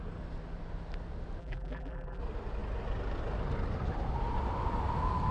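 Ride noise on a Voltz EVS Work electric motorcycle: steady low rumble and wind on the microphone, growing louder as it speeds up. From about three seconds in, the electric motor's whine rises in pitch as the bike accelerates, then levels off near the end.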